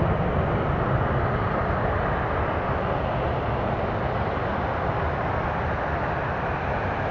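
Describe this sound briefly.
CFM56 turbofan engines of an Airbus A320 at takeoff thrust as the airliner lifts off and climbs out.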